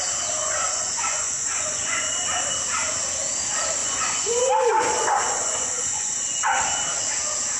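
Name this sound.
dog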